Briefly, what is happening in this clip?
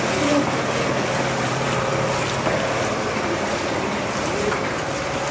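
Feet wading and splashing through ankle-deep floodwater on a hard floor, a steady sloshing wash.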